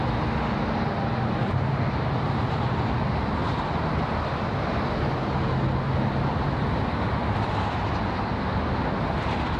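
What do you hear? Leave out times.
Steady road traffic noise of cars and trucks running on a busy street, with a low engine hum that shifts as vehicles idle and move.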